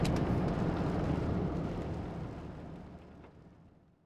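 Steady ambient room noise, a hiss with a low hum, fading out gradually to silence, with a faint click just after the start.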